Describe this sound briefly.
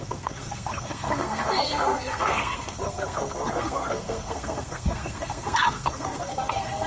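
A flock of free-range chickens clucking steadily as they feed together at troughs.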